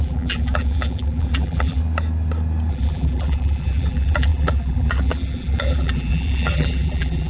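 A utensil scrapes and taps against a non-stick frying pan and an enamel plate as cooked food is pushed off the pan onto the plate, making scattered short clicks and scrapes, the sharpest about five and a half seconds in. A steady low hum runs underneath.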